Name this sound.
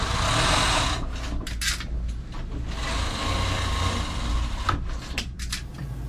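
rustling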